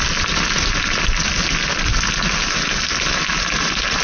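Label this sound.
frying food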